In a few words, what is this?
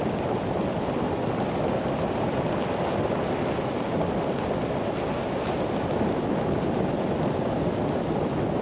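water and wind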